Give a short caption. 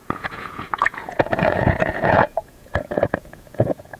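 Water sloshing and gurgling around a waterproof camera as it is dipped under the river's surface, with sharp knocks from handling.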